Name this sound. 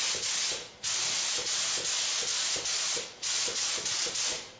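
spray gun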